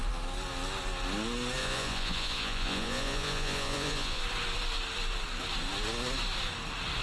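Suzuki RMX250's single-cylinder two-stroke engine revving under way on sand. Its pitch climbs and drops back again and again with the throttle, over a steady rushing noise.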